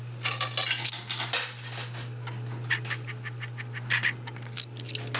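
Quarters dropping into a coin pusher and clinking against the metal playfield and the other coins, in scattered bunches of metallic clinks, over a steady low hum.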